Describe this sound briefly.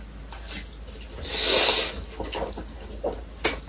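Noodles being slurped and chewed.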